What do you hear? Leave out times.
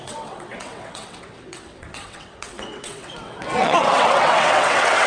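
A fast table tennis rally, the ball clicking off bats and table many times in quick succession.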